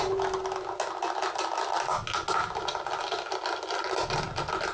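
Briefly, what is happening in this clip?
Ratchet wrench clicking rapidly and steadily as the 8 mm bolts holding a Briggs & Stratton 1650 engine's air filter cover are backed out.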